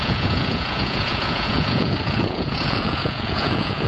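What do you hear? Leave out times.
The 4.5-litre four-cylinder diesel engine of a 2008 John Deere 6430 tractor, running steadily at an even level.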